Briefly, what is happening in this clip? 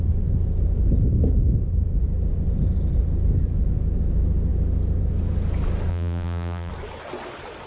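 Steady low rumble of a narrowboat under way.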